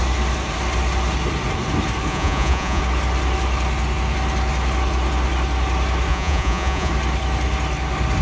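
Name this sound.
diesel locomotive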